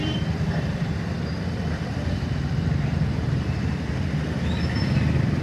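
Mixed road traffic crossing the tracks: motorcycle, auto-rickshaw and diesel engines running together, with a steady low engine drone.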